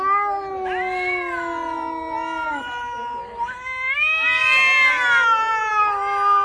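A domestic cat yowling in long, drawn-out, wavering calls, one after another, the loudest rising about four seconds in and sinking toward the end.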